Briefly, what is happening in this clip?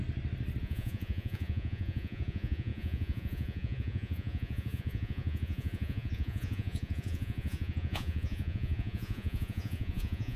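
Small engine running steadily at an even speed, its low rapid firing beat continuous throughout.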